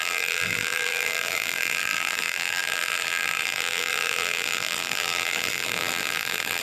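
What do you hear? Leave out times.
Angle grinder running under load, cutting steadily with a high whine over a gritty hiss.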